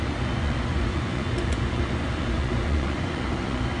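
Steady low room hum, with two faint short clicks about one and a half seconds in.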